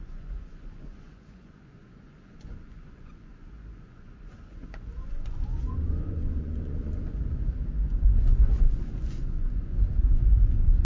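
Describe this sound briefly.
Low road and tyre rumble inside a Toyota car's cabin as it drives at low speed.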